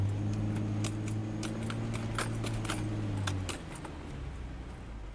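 Heard from inside the cab, an off-road vehicle's engine drones steadily as it drives slowly through a shallow creek bed, with quick light clinks and rattles scattered through it. The engine eases off a little past halfway.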